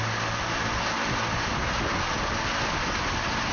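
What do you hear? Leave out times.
A flexible-shaft rotary carving tool running steadily, its bit grinding away at a wooden decoy head.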